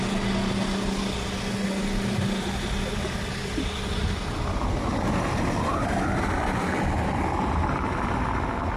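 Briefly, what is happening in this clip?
A motor vehicle running in the street.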